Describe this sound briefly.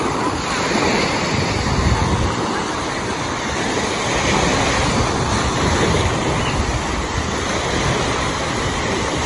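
Small sea waves breaking and washing up the sand at the water's edge, rising and falling with each wave, with wind buffeting the microphone.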